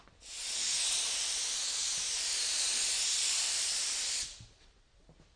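A budget Napa gravity-feed paint spray gun spraying silver lacquer base coat: a steady hiss of compressed air and atomised paint in one pass of about four seconds, which cuts off sharply when the trigger is released.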